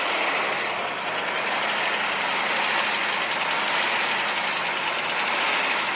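Battery-powered toy rail car running steadily along a flexible plastic track, its small motor and wheels making a continuous whirring rattle.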